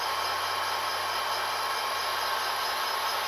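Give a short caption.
Sound-decoder diesel engine sound of model SD40T-2 locomotives idling, a steady running drone from small onboard speakers.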